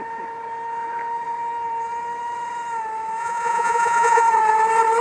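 Fei Lun FT012 RC speedboat's brushless motor running at speed on a 3S LiPo: a steady high whine with clear overtones, growing louder and rising slightly in pitch near the end.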